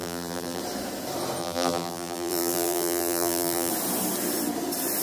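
Bench grinder motor running with its wire wheel scraping against the steel flywheel of a motorcycle crankshaft: a steady hissing scrape over the motor's hum, with one louder scrape about one and a half seconds in.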